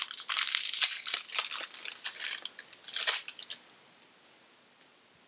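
Small clear plastic bag crinkling and rustling in the fingers as it is opened and a pair of earrings taken out. The crinkling stops about three and a half seconds in, followed by a couple of faint ticks.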